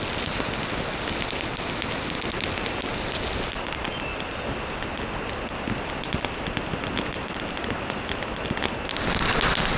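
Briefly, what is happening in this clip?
Wood campfire crackling, with many sharp snaps and pops over a low hiss.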